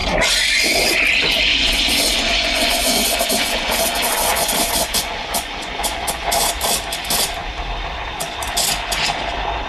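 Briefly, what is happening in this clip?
Wega Pegaso espresso machine running during a shot, with a steady hum and the clink of metal parts.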